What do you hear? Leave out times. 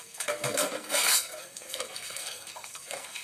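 Stainless steel plates, pots and bowls clanking and clinking irregularly as they are washed by hand, with water splashing in a steel basin.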